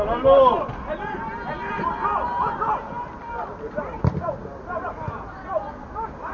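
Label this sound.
football match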